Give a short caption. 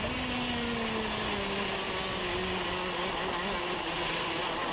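KZ2 shifter kart's 125cc two-stroke engine heard on board at racing speed, loud throughout. Its pitch climbs in short repeated steps as it revs up through the gears, and drops low where it brakes and downshifts for corners.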